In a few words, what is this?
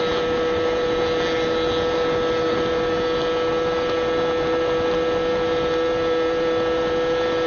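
moped engine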